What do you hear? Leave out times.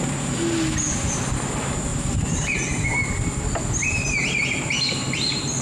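Tropical riverside forest ambience: a steady high insect drone with birds calling over it.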